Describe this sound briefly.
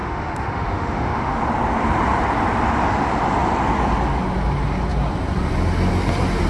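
Road traffic passing.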